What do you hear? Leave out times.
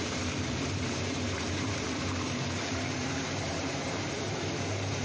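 Masala-coated trout deep-frying in hot oil in a wok over a gas burner: a steady, unbroken sizzle with a low rush beneath it.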